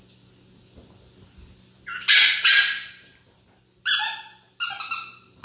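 Chihuahua puppies barking in play: two loud barks a little after one and a half seconds in, then a quick run of short, high-pitched yips near the end.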